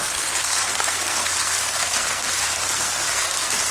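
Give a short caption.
Steady splashing and running water at a trout pond, an even hiss with fine patter that holds at one level throughout.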